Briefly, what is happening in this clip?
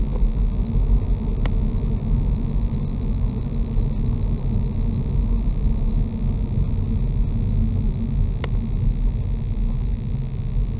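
Low, steady rumble of a car's engine and tyres heard from inside the cabin while driving.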